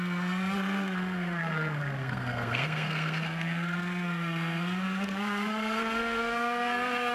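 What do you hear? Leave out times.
Minimoto racing pocket bike's small two-stroke engine at high revs, heard onboard.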